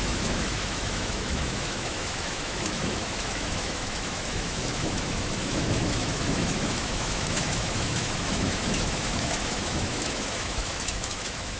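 Steady rain with low rolling thunder, fading out over the last two seconds.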